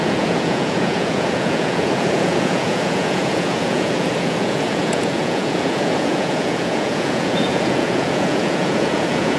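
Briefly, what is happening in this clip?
Steady rushing of surf breaking on a pebble shore.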